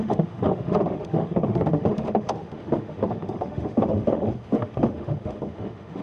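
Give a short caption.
Bicycle riding noise: a dense, irregular crackle of small knocks and rattles over a rumble, swelling and easing in stretches.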